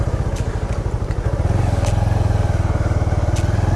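Motorcycle engine running with an even pulse as the bike is ridden along a rough dirt track. The engine gets louder about halfway through as the throttle opens.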